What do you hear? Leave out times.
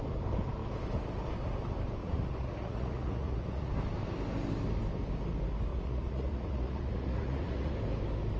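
Small motor scooter engine running as it rides along, with continuous road rumble.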